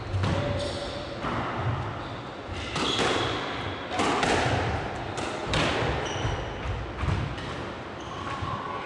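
A squash rally: the ball is struck by rackets and slaps off the court walls, sharp knocks coming about every second and a half.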